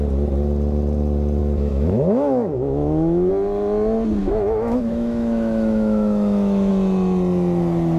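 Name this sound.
motorcycle engine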